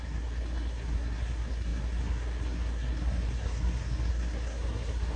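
Steady low rumble with an even hiss of outdoor background noise, with no alarm tones or train.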